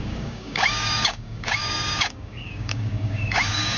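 Lvdian cordless impact wrench, running on a 988VF battery pack, triggered three times without load. Each short burst of motor whine rises in pitch as it spins up and drops as it coasts down; the third is the longest. The wrench is being test-run on a newly assembled battery pack.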